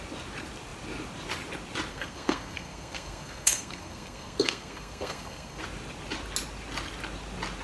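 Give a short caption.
Metal spoon and fork clinking and scraping on a ceramic dinner plate: scattered light, irregular clicks and taps, with a few sharper clinks.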